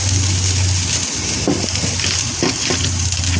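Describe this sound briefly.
Wagyu steak pieces sizzling on the grate of a hot charcoal grill, the hiss building as more pieces go down. Sharp clicks from the metal tongs striking the grate come now and then.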